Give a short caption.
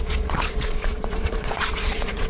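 Close-miked eating: a paper baking liner crinkling and tearing as it is peeled from a soft green pastry, with bites and chewing. A faint steady hum runs underneath.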